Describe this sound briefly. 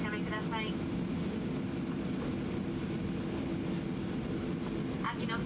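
Steady low cabin rumble inside a Boeing 737-800 taxiing after landing, from its CFM56 engines at taxi power and the rolling airframe.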